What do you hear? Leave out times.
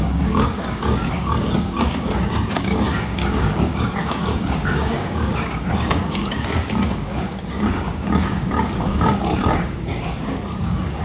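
Pigs in a barn grunting and calling in a continuous run of short sounds, with scattered knocks and clicks among them.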